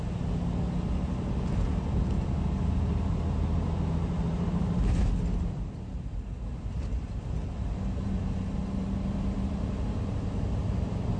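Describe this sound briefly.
Loaded semi-truck's diesel engine running and tyre and road noise, heard inside the cab while driving.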